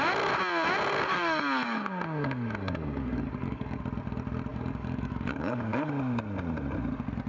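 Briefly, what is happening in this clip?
Yamaha R1 inline-four engine through a Delkevic aftermarket racing exhaust, idling on the stand.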